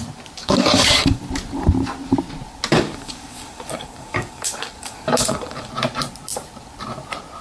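Plastic play-kitchen toys being handled: scattered light clicks, taps and clatters, with a brief rustle about half a second in and a sharper knock about two and a half seconds in.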